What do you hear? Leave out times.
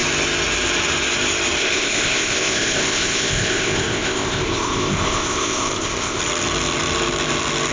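Tomix N-scale Shinkansen 0 series model train, fitted with a DH10C motor decoder, running around a loop of track.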